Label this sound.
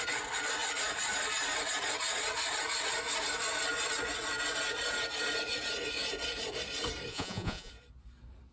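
sharpening stone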